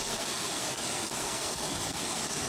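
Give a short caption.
A dog swimming, paddling with a few small sharp splashes, over a steady rushing hiss.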